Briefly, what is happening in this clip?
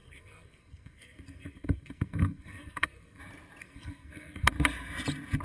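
Indoor futsal play heard from a camera worn by a player on the court: irregular sharp knocks of the ball being kicked and of footfalls and jolts on the camera, loudest in a few clusters, over a low steady background and players' calls.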